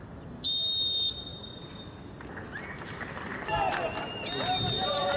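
Referee's whistle blown twice on a football pitch: one loud, steady blast of about half a second about half a second in, and a second blast near four and a half seconds in, with players shouting between and after.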